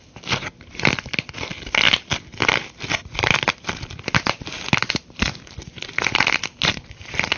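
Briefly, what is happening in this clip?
Hardened plaster shell on soft clay cracking and crunching as hands squeeze it, in dense runs of sharp cracks.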